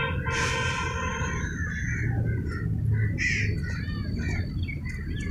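Crows cawing over and over in short overlapping calls, over a low background rumble. At the start a distant horn holds one note for about two seconds.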